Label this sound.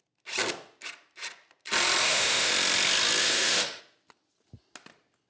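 cordless drill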